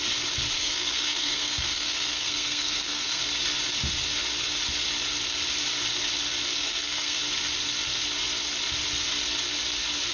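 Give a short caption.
Diced pheasant breast sizzling as it fries in butter in a nonstick skillet, stirred with a spatula that knocks softly against the pan a few times.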